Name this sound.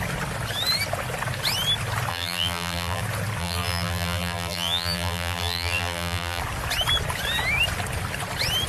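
birdsong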